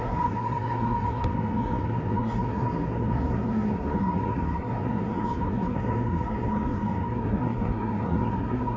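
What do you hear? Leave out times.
The Detroit Diesel Series 50G natural-gas engine of a 2004 Orion VII CNG transit bus, running steadily with a constant whine over its rumble.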